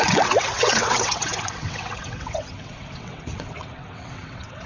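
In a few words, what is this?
water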